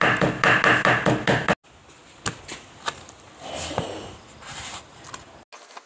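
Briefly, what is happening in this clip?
Kitchen knife chopping soaked dried red chillies on a wooden chopping board.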